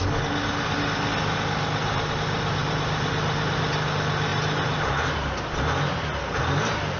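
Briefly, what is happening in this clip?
A pitched chime beeps.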